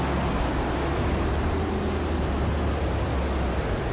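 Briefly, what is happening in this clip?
Steady rush of muddy water churned up as a Chevrolet Niva is towed through a deep flooded rut by a UAZ on a strap, over the low drone of the engines.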